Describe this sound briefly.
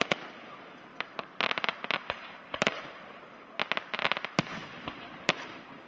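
Aerial fireworks display: shells bursting in a rapid, irregular stream of sharp bangs, often in quick clusters, over continuous crackling.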